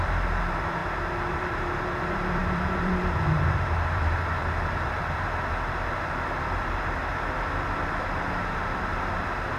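Steady background hum and hiss, with a thin high whine running through it.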